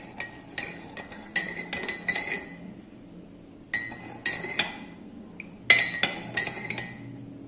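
Metal teaspoon stirring honey into tea in a ceramic cup, clinking against the inside of the cup in irregular runs of light taps, each with a short ring.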